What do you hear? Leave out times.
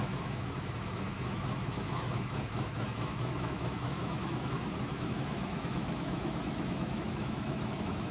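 Carbureted 436-cubic-inch small-block Chevy V8 running loud and steady on an engine dyno just after its first start.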